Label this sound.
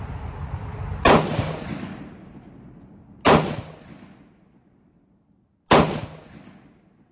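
gunshot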